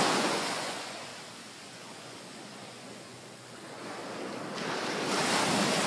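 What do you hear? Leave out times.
Small waves washing up on a sandy beach.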